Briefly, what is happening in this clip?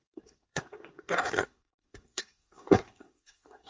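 Scissors snipping ribbon and craft materials being handled: scattered short clicks and rustles.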